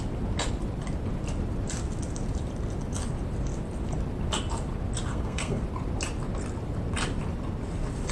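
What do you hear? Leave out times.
Close-miked chewing of breaded fried chicken wings.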